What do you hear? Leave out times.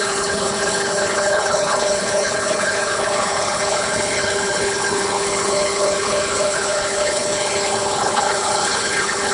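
Sawmill machinery running: a saw cutting wood over a steady mechanical hum.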